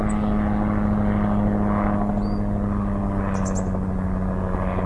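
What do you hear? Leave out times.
A steady engine drone from an aircraft.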